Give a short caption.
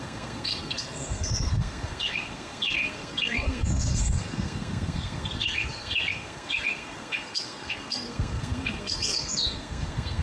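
Small birds chirping and singing: a busy run of short rapid chirps and whistled notes.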